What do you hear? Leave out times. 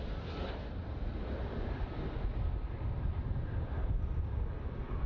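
Boeing 757 jet airliner passing low on landing approach: a steady roar of its turbofan engines with a high whine.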